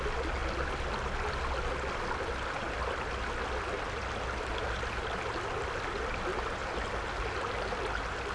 Villmar, Weyer - little creek
little creek near village Weyer